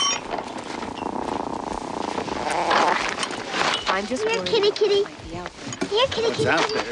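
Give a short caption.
Mostly people talking.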